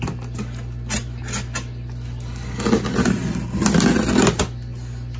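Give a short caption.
A knife blade slitting the packing tape on a cardboard shipping box: scattered small scrapes and taps of blade on tape and cardboard.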